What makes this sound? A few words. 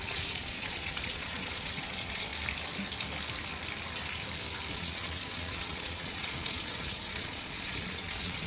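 running water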